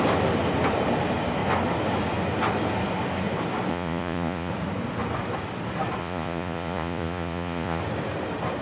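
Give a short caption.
Heritage railway passenger coaches rolling along the track with a steady running rumble, their wheels clicking over the rail joints. A few sharper clicks stand out.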